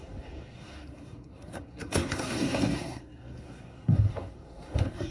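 A latch clicks and a sliding screen door rolls open with a short rattle about two seconds in, then a couple of footsteps thud on a wooden deck.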